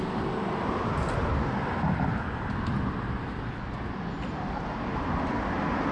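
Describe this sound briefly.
Traffic on a city street.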